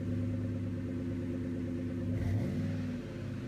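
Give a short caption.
1999 Ford Expedition's 4.6-litre V8 idling through a Thrush welded-in muffler, heard at the tailpipe.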